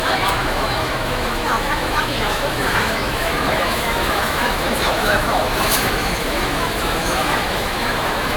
興國公有市場, Zhongli Dist. - in the market
Walking in the market
23 June, 11:09